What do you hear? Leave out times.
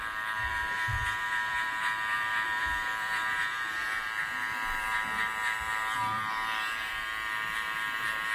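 Electric hair clippers, their blade lever set close to 0.5, running with a steady buzz while fading short hair.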